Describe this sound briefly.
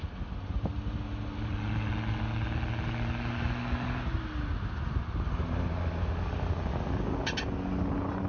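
Mercedes-Benz 1313 truck with a 1518 engine and a straight exhaust accelerating up through its gears.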